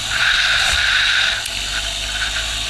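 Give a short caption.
BMW R1200GS boxer-twin engine running under way on a gravel track, mixed with wind rush and tyre noise.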